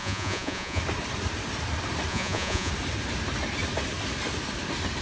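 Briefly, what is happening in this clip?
Manifest freight train's cars (tank cars, hoppers and lumber flatcars) rolling past close by in a steady rumble, the wheels clicking over the rail joints.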